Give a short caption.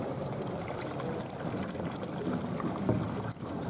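Seawater churning and bubbling in a live-fish holding tank, foamy from the aeration, with a few louder splashing surges.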